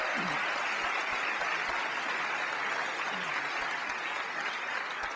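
Lecture-hall audience applauding, a sustained round of clapping that eases slightly toward the end.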